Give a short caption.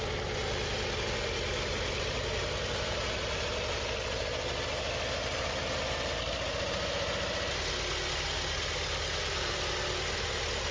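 Diesel engine of a T-40AM tractor running loudly, its note shifting a couple of times.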